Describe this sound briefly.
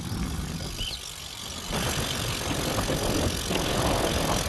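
Wind rushing over the microphone of a moving road bicycle, a steady noise heaviest in the low end.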